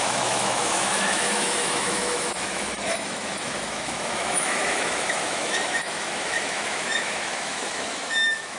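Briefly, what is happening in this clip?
A vintage Lisbon electric tram, a Carris Remodelado two-axle car, running on street track among road traffic: steady rumble of steel wheels on the rails mixed with passing cars and vans, with a few short high squeals from the wheels.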